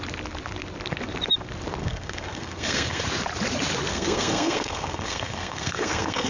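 Water sloshing and splashing around a fishing kayak, with a steady hiss that swells for a couple of seconds midway. One sharp click about a second in.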